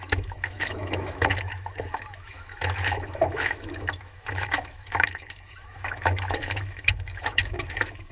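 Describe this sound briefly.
Paddle strokes and water splashing and slapping against a stand-up paddleboard, in irregular sharp splashes over a low rumble that swells and fades.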